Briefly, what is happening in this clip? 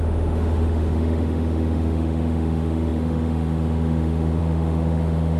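Cessna 172 Skyhawk engine and propeller at takeoff power during the takeoff roll and climb-out, heard from inside the cabin as a loud, steady drone.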